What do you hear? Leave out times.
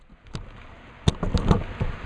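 Model trains running on the layout track: a low rumble with scattered sharp clicks.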